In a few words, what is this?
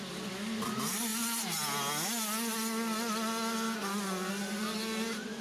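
motorcycle engine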